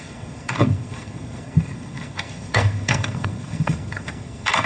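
Screwdriver bit clicking against a screw and the metal door-closer bracket of a storm door as the screw is loosened: a few separate clicks about a second apart, then a quick run of clicks near the end.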